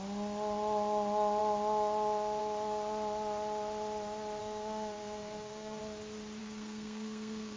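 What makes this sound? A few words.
chanting voice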